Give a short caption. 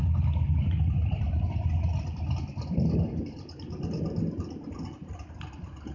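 Vehicles driving slowly past.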